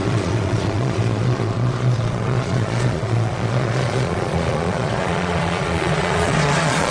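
A pack of hobby stock dirt-track race cars running at racing speed, their engines a loud, steady blended sound that swells about six and a half seconds in as the field comes closer.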